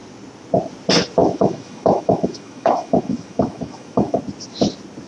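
Dry-erase marker writing on a whiteboard: a run of faint, short squeaks and scratches, one per pen stroke, about three or four a second, dying away about five seconds in.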